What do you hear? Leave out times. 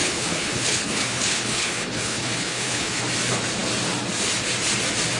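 Whiteboard duster rubbing across the board, wiping off marker writing in quick back-and-forth strokes.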